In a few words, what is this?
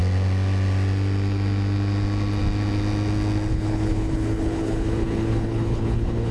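outboard motor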